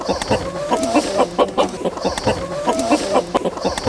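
Crated laying hens clucking: many short, faint calls overlapping, some rising in pitch.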